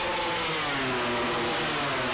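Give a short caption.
Racing motorcycle engines at high revs.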